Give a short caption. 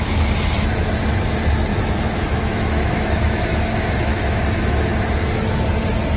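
Scania R tractor unit's diesel engine idling steadily, a low even hum heard from inside the cab.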